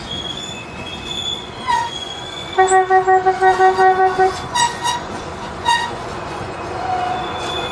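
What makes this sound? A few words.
train wheels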